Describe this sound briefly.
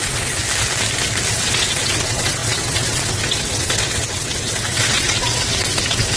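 Zucchini slices sizzling in hot olive oil in a cast iron skillet on high heat, a steady hiss dotted with small crackles and pops, as more slices are cut into the pan.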